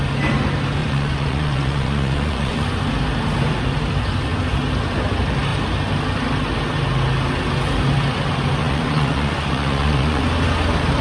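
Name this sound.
garbage truck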